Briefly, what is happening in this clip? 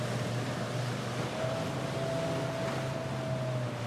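Suzuki outboard motor running steadily with a faint whine over surf and wind noise on the microphone.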